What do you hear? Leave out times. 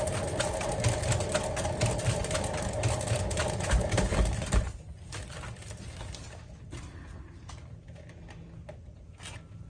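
A hand-spun paint-pouring turntable spinning fast.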